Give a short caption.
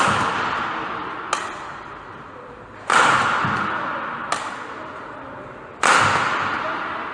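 Badminton smashes.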